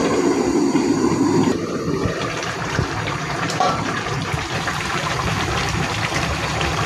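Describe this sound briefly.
Curry of leafy greens simmering and bubbling in an aluminium pot on a gas stove: a steady liquid hiss and bubbling.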